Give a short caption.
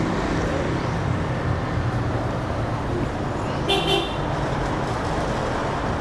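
Street traffic noise.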